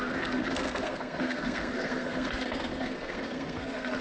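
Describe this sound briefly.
Mountain bike rolling down a dirt trail: steady tyre and wind rumble with frequent rattles and knocks from the bike over rough ground.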